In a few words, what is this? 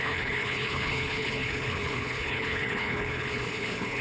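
outboard motor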